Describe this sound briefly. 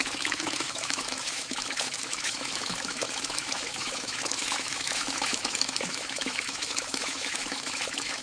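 Water pouring and trickling steadily, with many small splashes.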